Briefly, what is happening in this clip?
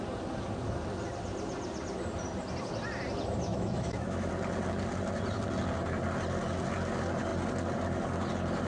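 Inboard engine of a vintage wooden motor launch (a Dunkirk Little Ship) running steadily at low cruising speed.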